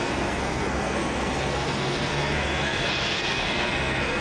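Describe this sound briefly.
Steady jet noise of a Boeing 757-200 on final approach, a continuous rumble and whine with faint constant tones.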